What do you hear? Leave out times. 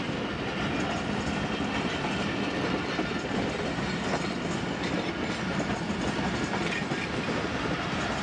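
Passenger express led by a GE U20 diesel-electric locomotive approaching and passing close by.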